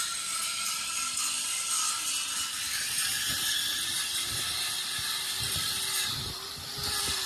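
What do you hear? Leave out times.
Metal being worked with a power tool during disc harrow fabrication.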